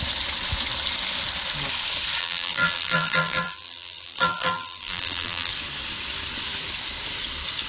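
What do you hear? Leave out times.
Breaded chicken fillets deep-frying in hot oil in an aluminium pot, a steady sizzle.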